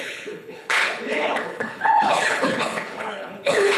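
Clapping close to the microphone, mixed with voices shouting and laughing, coming in several abrupt loud bursts.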